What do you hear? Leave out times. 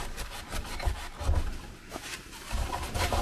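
A cloth rubbing back and forth over the metal lid of a Ryzen 3700X CPU, wiping off old, caked thermal paste.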